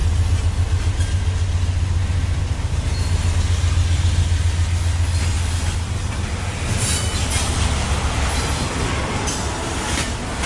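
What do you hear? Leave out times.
Freight train passing: two Norfolk Southern GE Dash 9-40CW diesel locomotives with a heavy low rumble.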